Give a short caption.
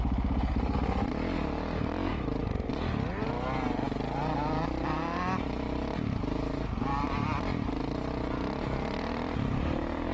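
KTM 525 SX four-stroke single-cylinder dirt bike engine under way on a trail, heard close up from the rider's helmet.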